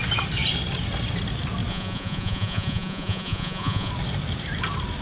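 Outdoor rural ambience: a steady low rumble with faint, scattered bird chirps and a few light clicks.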